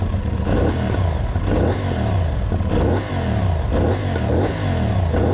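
CF Moto 450NK's 450 cc parallel-twin engine, with its 270-degree firing order, running through the stock exhaust. It is revved from idle in repeated quick throttle blips, about one a second, each rising and falling back.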